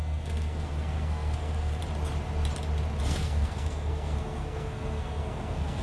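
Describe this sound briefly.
Scania OmniDekka double-decker bus heard from inside the passenger saloon while driven hard: a loud, steady low engine drone with a faint whine that slowly rises and falls in pitch.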